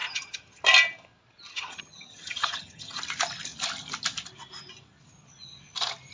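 Water splashing and dripping as mint leaves are swished and rinsed by hand in a steel plate. There are short clattering knocks of ingredients going into a steel mixer jar, with louder bursts about half a second in and twice near the end.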